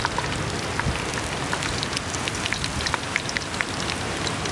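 Pieces of pork deep-frying in hot oil in a metal pot: a steady sizzle with many sharp crackles and pops.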